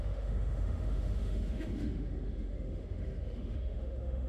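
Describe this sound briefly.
Diesel engine of a Hino truck running under load as it pulls a loaded low-bed trailer toward and past the camera.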